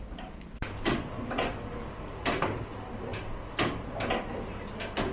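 Mechanical clocks ticking: sharp ticks roughly a second apart, some loud and some faint, as from more than one clock.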